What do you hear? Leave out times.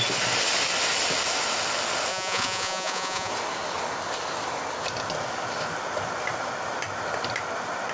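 Food sizzling in a hot wok as shrimp and vegetables are stir-fried with a wooden spatula, with light scrapes and taps of the spatula on the pan.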